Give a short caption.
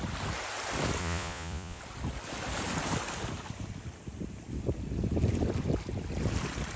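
Wind buffeting the microphone in uneven gusts, over small waves lapping at a pebble shore.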